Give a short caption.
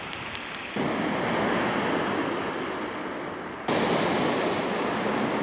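Sea surf breaking and washing on a shingle beach, with wind on the microphone. The wash swells and fades, and its loudness jumps suddenly several times from one stretch to the next.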